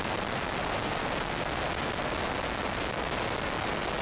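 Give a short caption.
Loud, steady rush of wind and road noise on the microphone of a camera riding on a Honda Deauville NT650V motorcycle at motorway speed, an even hiss with no engine note picked out.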